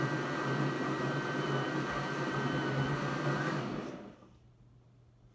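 Countertop blender running, blending a strawberry smoothie, then switched off about four seconds in, the motor running down to a stop.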